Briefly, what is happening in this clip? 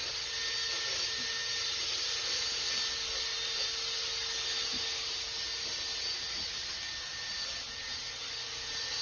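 Small handheld rotary power tool running steadily against a bare engine block, a hissing whir with a thin steady whine.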